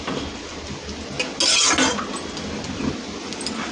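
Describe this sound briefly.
Metal spatula scraping and knocking against a karahi while stirring a thick vegetable curry.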